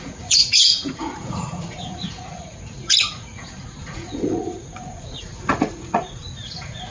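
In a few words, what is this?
lovebird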